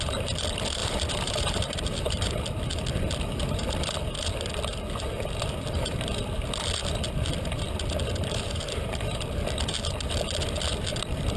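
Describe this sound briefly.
Felt carbon 29er mountain bike ridden fast on a dirt trail. Tyre and wind noise makes a steady rush, with many small clicks and knocks as the bike rattles over the ground.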